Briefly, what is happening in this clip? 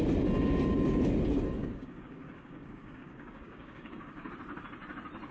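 Freight wagons rolling past at steady speed.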